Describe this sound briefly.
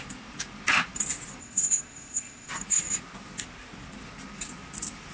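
Small bell on a crocheted dog collar jingling faintly in short tinkles as the collar is worked, with a few light clicks.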